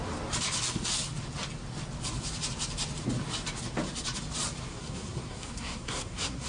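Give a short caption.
Paintbrush strokes on canvas: soft, irregular brushing and dabbing.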